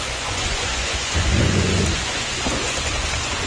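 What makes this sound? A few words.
rain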